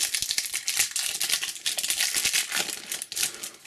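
Foil trading-card booster pack crinkling as it is torn open and the cards pulled out, a dense rapid crackle that fades near the end.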